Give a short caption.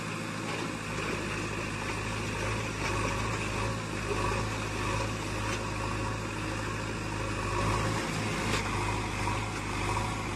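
Heavy vehicle engine running steadily at idle, a low even drone.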